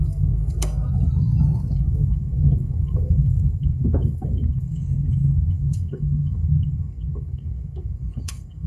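Car interior rumble from the engine and tyres while driving, easing off as the car slows. From about three seconds in, the turn signal ticks about three times a second as the car turns at a junction, with a few sharp knocks.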